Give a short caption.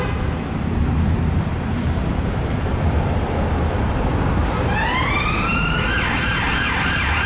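Siren of a Metropolitan Police BMW 5 Series traffic car on an emergency run, sounding a fast, rapidly repeating yelp.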